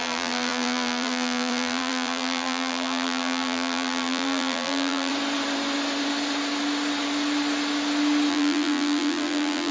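Electric mini chopper running continuously as it chops onions, garlic, peppers, tomatoes and parsley, its motor pitch rising slowly.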